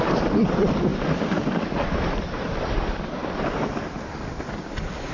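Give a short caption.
Skis sliding and scraping over packed snow, with wind buffeting the microphone.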